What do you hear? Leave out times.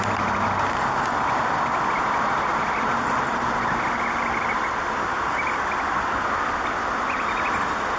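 Australasian darter chicks calling at the nest during feeding.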